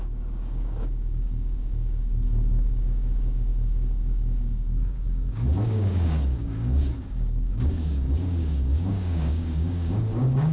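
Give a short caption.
Renault Clio RS rally car's four-cylinder engine heard from inside the cabin.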